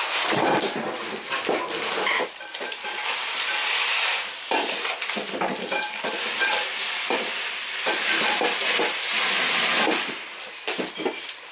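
Large cardboard box scraping and rubbing as it is dragged and shuffled across the floor, with scattered knocks and bumps.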